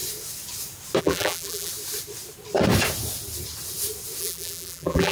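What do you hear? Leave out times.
Hands mixing freshly water-sprayed shredded tobacco in a plastic tub: short rustling scoops through the cut leaf, about five in all.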